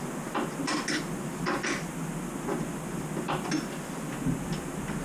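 Metal spanner clinking against the bolts and frame of a bus driver's seat as it is being unbolted: a few short, faint clinks, mostly in pairs.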